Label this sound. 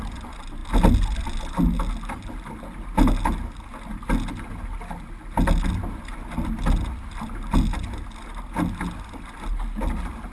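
canoe paddling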